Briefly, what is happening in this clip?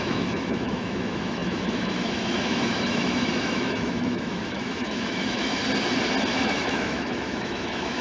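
ÖBB class 1144 electric locomotive hauling double-deck CityShuttle coaches running past along the platform. A tone rises in pitch as it comes in.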